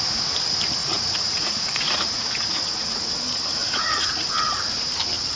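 Steady high-pitched chorus of insects droning without a break, with faint scattered ticks.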